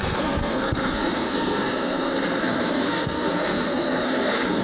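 Handheld butane blowtorch on a camping gas canister burning with a steady hiss as its flame is held to lumps of charcoal to light them.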